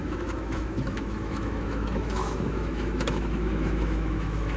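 A few faint clicks and light knocks as the top mounting bolt of a tow mirror is set into the truck door by hand, over a steady low hum.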